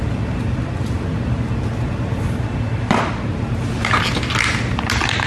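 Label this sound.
plastic bag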